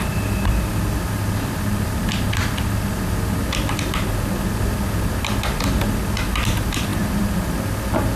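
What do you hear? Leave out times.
Computer keyboard being typed on: sparse, irregular keystroke clicks in short runs with pauses between, over a steady low hum.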